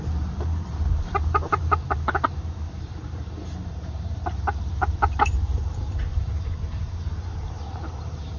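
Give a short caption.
A flock of young laying hens clucking softly in scattered runs of short, quick notes while they forage, over a steady low rumble.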